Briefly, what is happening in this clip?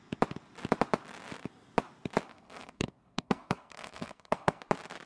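Fireworks.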